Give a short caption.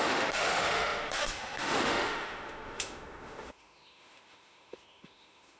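20-bore shotgun and other guns firing at driven pheasants.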